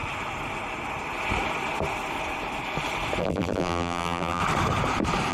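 Small surf waves washing in over shallow water, a steady hiss of foam, with scattered sharp clicks and a quick run of them about three seconds in.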